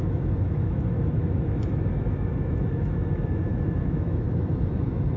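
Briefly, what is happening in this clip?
Loud steady low rumble of a running vehicle engine, with a faint steady hum over it.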